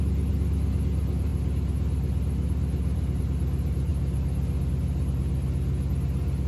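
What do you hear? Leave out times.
Chevrolet OBS pickup's engine cold-starting in about 15 degrees.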